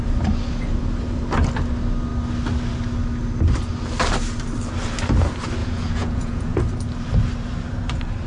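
Irregular knocks and thumps, about half a dozen, with rustling in between, from a person moving about in an attic and stepping across joists. A steady low hum runs underneath.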